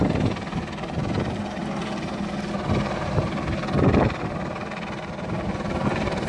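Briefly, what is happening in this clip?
A steady engine drone over the noise of a crowd, with a few short louder bursts.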